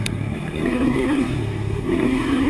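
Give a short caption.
ATV engine heard from on board, revving up and falling back again and again.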